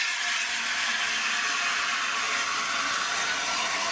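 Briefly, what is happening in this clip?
Peppercorn A1 Pacific steam locomotive 60163 Tornado rolling slowly past at close range as it draws into the platform, with a steady metallic clatter and a high wavering squeal from the wheels and brakes.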